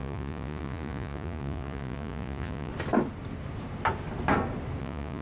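Three short knocks or clatters, about half a second to a second apart, over a steady low background noise.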